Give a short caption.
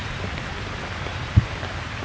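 Rain falling.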